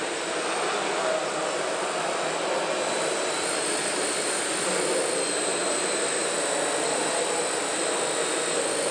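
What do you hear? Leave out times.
Radio-controlled Liebherr 954 model excavator working.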